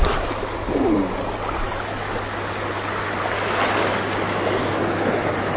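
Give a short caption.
Small waves from a calm sea washing steadily over the rocks at the water's edge.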